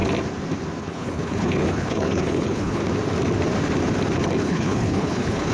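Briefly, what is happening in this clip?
Steady low rumble inside a moving vehicle driving through rain, with rain on the window glass.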